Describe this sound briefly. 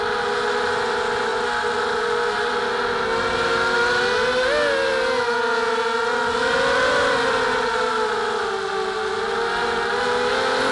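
Mini FPV racing quadcopter's brushless motors and propellers whining steadily as heard from its onboard camera.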